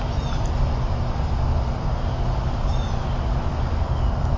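Outdoor ambience: a steady low rumble with a few faint, brief, high chirps from small birds, around half a second in and again near three seconds.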